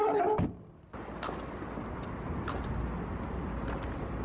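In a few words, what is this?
car door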